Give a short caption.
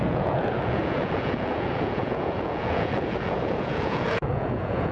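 F-15 Strike Eagle's twin jet engines running at high power during takeoff, a dense continuous jet noise.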